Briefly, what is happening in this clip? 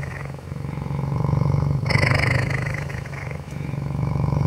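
Domestic cat purring steadily.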